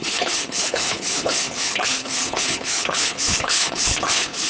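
Hand balloon pump being worked quickly to inflate a clear latex balloon. Each stroke gives a short rush of air, in a quick, even rhythm of about four to five strokes a second.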